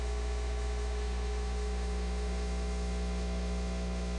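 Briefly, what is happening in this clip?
Steady electrical mains hum and buzz with a layer of hiss: a strong low drone with many steady tones stacked above it.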